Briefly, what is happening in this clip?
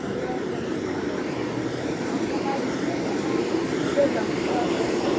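Roadside traffic noise: a vehicle's engine drone growing steadily louder as it approaches.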